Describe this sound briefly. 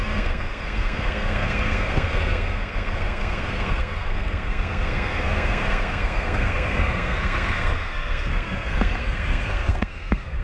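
Sport motorcycle riding along a street: steady engine drone under heavy wind buffeting on the microphone.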